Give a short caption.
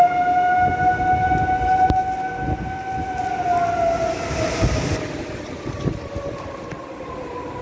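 Outdoor tornado warning siren sounding the alert.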